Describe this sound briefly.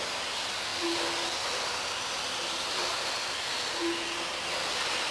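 A pack of radio-controlled stadium trucks racing, heard as a steady high whir and hiss of small electric motors and tyres on the track.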